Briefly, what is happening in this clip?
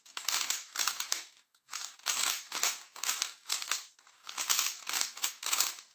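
Plastic 3x3 Rubik's cube being turned fast.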